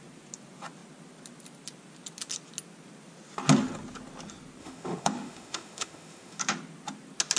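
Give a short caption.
Small metal parts and tools clicking and clattering on a metal workbench.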